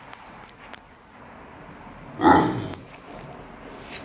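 A Great Dane gives one short, deep bark about two and a half seconds in, a jealous protest at the small dog getting attention.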